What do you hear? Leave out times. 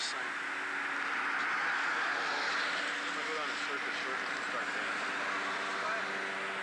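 Busy street ambience: a steady roar of passing traffic with indistinct voices underneath.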